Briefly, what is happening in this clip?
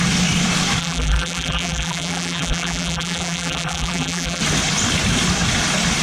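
Light rain falling steadily, with a faint low hum underneath and a few faint high ticks.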